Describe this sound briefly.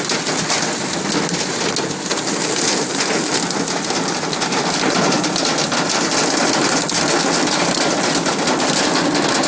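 Hailstorm: hail and rain pelting down steadily, a dense patter of countless small impacts.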